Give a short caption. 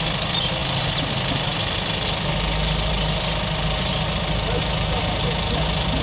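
Mahindra backhoe loader's diesel engine running steadily while it pushes sand with its front bucket.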